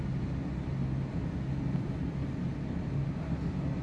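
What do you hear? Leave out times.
Inside an Irish Rail 8520 class DART electric multiple unit running along the line: a steady low rumble from the wheels on the track, with a few faint clicks and rattles.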